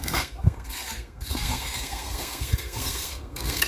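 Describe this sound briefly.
Footsteps crunching and scuffing on a sandy dirt floor, an uneven series of short gritty steps.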